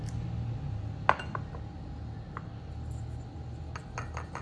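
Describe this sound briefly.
Glass and porcelain clinking while water is poured onto matcha powder in a teacup and a bamboo tea whisk (chasen) works in the cup.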